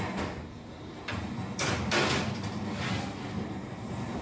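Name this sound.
oven door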